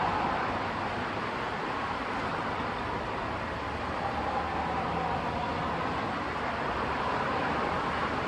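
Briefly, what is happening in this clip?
Steady wind noise with small swells.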